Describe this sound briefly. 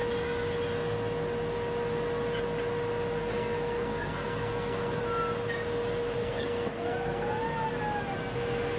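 P&H electric rope shovel loading a BelAZ 75710 mining haul truck.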